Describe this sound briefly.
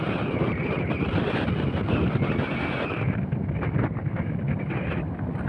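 Wind buffeting the microphone over the running engine of a moving motorcycle.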